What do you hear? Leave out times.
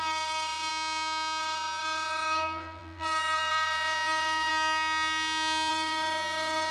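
Diesel locomotive's air horn sounding two pairs of long steady blasts.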